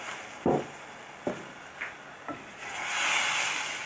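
Three light knocks, then a wooden spoon stirring through tomato sauce in an enamel pot, a soft swish about two and a half seconds in.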